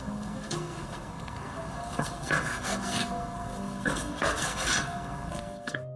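A freshly sharpened chef's knife slices through raw pork neck on a wooden cutting board. The blade knocks sharply on the board a few times in the second half, loudest about two and a half seconds in and twice more a little later.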